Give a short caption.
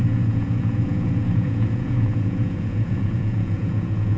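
Motorboat engine accelerating from a low run.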